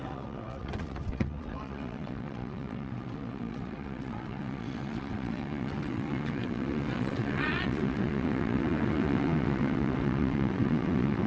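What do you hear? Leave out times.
R32 subway train pulling into the station and slowing to a stop.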